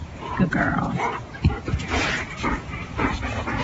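Dog panting in short, irregular breathy puffs while holding a rubber ball in its mouth, with a single short click about one and a half seconds in.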